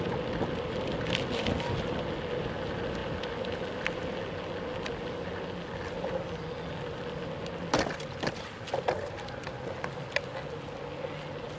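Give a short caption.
Riding noise picked up by a camera carried on a moving bicycle: a steady hum from tyres and wind with a constant low tone, broken by frequent clicks and rattles over bumps.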